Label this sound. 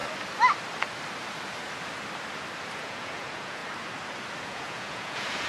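wind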